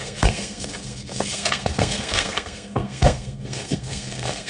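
Handling of a cross-stitch kit's thread cards and packaging: soft paper-and-plastic rustles with a few sharp taps, the loudest a little over three seconds in.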